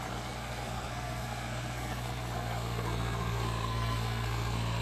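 Mahindra Arjun tractor's diesel engine running steadily with a deep, even hum as it pulls trailers loaded with sugarcane slowly forward through sand.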